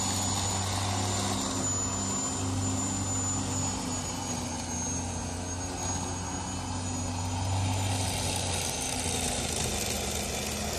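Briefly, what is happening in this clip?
Corded electric lawnmower running steadily while cutting tall, overgrown grass: a steady motor hum with a faint high whine above it.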